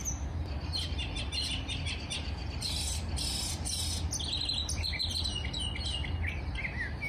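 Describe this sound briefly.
Several small songbirds chirping and singing at once: overlapping short calls, whistles and quick trills, with a steady low rumble underneath.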